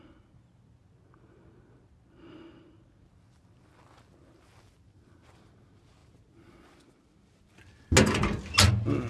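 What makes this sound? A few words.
toolbox door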